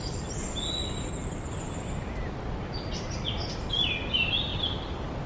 Vallée des Traouiero, Trégastel, France - Evening birds in the valley [Valley Traouïero]
Début de soirée. Le chant des oiseaux résonnent dans la clarière de la vallée.
Early evening. The birds singing resound in the clearing of the valley.
April 2019.
22 April 2019, 19:32